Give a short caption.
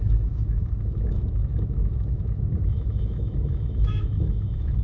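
Steady low rumble of a moving car, with engine and road noise heard from inside the cabin.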